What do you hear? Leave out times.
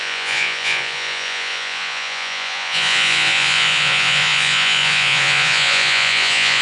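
Angle grinder grinding the steel stair railing with a harsh, high grinding noise over a steady motor hum.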